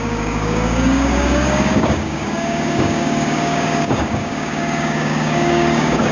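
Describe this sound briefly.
Schwing WP 1000 trailer concrete pump running on a pressure test, pushing water through its material cylinders.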